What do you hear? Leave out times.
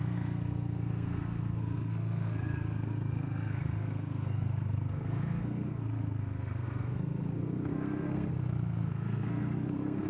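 Honda Forza 300 scooter's single-cylinder engine running through an exhaust the rider says has cracked. Its pitch rises and eases back again and again with short throttle openings.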